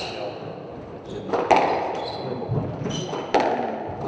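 Squash rally: the ball cracks off rackets and the court walls in three sharp hits about two seconds apart, with shoes squeaking briefly on the wooden floor between them.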